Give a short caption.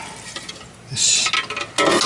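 Water running from a tap into a sink, turned on and off several times.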